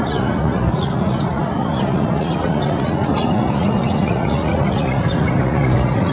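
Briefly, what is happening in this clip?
Small birds chirping over and over, many short high chirps, over a steady outdoor background hum.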